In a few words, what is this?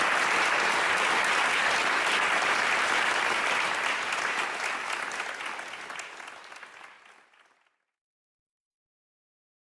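applause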